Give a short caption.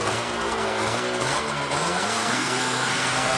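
Ski-Doo Blazer snowmobile's two-stroke engine running and being revved up and down repeatedly, its pitch rising and falling with each rev.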